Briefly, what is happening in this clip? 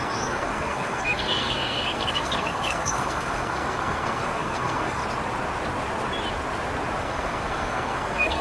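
Small songbirds chirping and calling in scattered bursts, with a few high whistled notes that rise and fall, over a steady rushing background noise.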